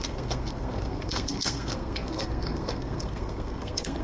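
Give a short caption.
A person eating close to the microphone: chewing with scattered crisp crunching bites, most likely of deep-fried chicken.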